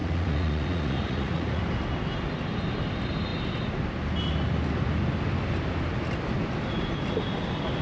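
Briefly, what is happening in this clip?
Road vehicle and traffic noise: a steady low engine rumble under a wash of street noise, with a few faint short high tones.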